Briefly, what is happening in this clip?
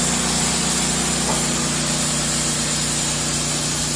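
Wood-Mizer LT15 portable bandsaw mill running: the engine pulls the band blade through a squared log.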